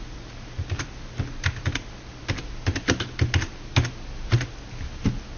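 Typing on a computer keyboard: a string of irregular keystroke clicks entering a short name, starting about half a second in and stopping shortly before the end.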